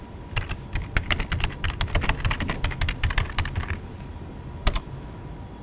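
Computer keyboard typing: a quick run of keystrokes lasting about three seconds, then a single key press about a second later.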